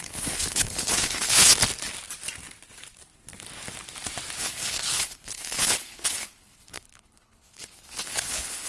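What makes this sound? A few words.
plastic wrapping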